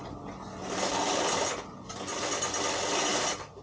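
Sewing machine stitching a seam on a kurta panel, running in two bursts of about a second and a second and a half with a brief stop between them.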